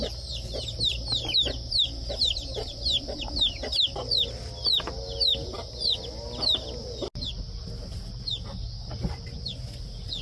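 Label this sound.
chicken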